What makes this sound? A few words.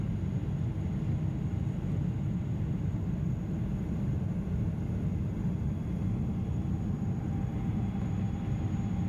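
jet engine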